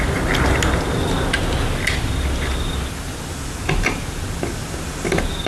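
A handful of light, sharp clicks and ticks, some in quick pairs, as long-nose pliers grip and bend a resistor's wire lead around a turret on a turret board.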